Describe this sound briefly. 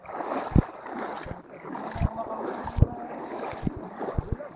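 Water splashing and sloshing as a mountain bike crosses a shallow rocky river, in irregular surges with scattered low knocks.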